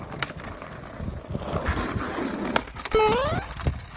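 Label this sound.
skateboard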